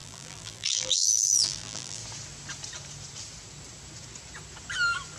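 Infant macaque giving distress calls, left alone without its mother: a short cry just after the start, a loud high-pitched wail about a second in, and another shorter cry about four and a half seconds in.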